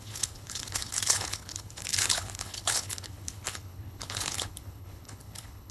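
Foil trading-card pack wrappers crinkling in several short bursts as the packs and cards are handled and opened.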